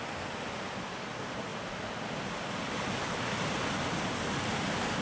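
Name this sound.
ocean surf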